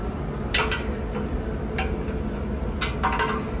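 A few light clicks and knocks, roughly a second apart, from a plastic-and-rubber truss stacker being gripped and fitted between aluminium truss tubes, over a steady low hum.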